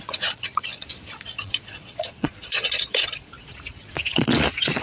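Scattered light clicks and rustles of hands working a fishing net and line over rocks, with a louder rustle about four and a half seconds in.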